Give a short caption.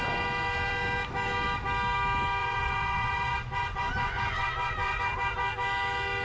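Many car horns honking at once, a chorus of steady tones at different pitches held without pause, over a low rumble: cars sounding their horns in celebration.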